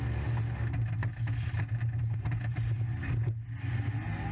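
Engine of a 1997 Honda Accord demolition derby car, heard loud from inside the cabin, running hard and revving up and down as the car moves.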